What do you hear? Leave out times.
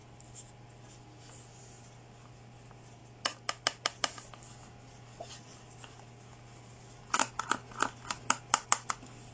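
Hard plastic toy handbag parts clicking and tapping as they are handled.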